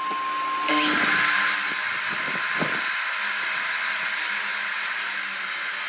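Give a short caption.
A few light knocks of handling wood on a workbench.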